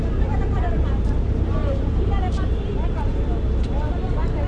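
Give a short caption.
Several people talking at once, indistinct voices over one another, over a steady low hum.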